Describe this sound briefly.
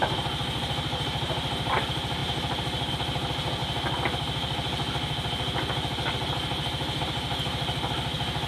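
Sawmill band saw running steadily, its blade cutting lengthwise through a teak log: a constant high whine over the machine's steady hum.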